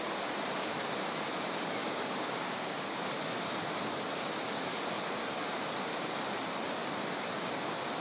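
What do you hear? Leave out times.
Steady rushing of a shallow river flowing over a gravel bed.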